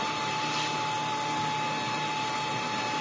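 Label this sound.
machine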